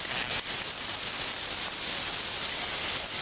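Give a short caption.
Gouge cutting a spinning red mallee burl on a wood lathe: a steady hissing shear of wood, rising and falling in strength as the cut goes on.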